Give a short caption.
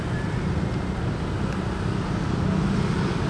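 Steady city road traffic: cars and motorcycles running close by, heard from a moving bicycle, with the low rumble of air moving past the microphone.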